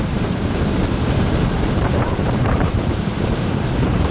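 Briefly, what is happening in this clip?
Jet boat under way on a river: its 6.2-litre V8 engine runs steadily under heavy wind buffeting on the microphone and rushing water, with spray coming over the bow.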